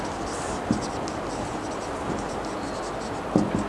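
Marker pen writing on a whiteboard: faint, short scratchy strokes with a couple of light ticks.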